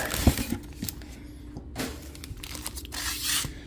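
Cardboard card box and foil-wrapped trading-card packs crinkling and tearing as the packs are pulled out of the box: a few light clicks, then several short bursts of rustling.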